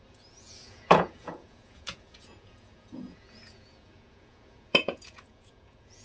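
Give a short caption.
Ladle knocking and scraping against a stainless steel pot and clinking on ceramic bowls as stew is served, in scattered sharp knocks.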